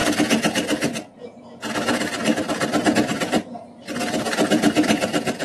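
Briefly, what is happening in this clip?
Cauliflower florets being grated on the medium side of a box grater.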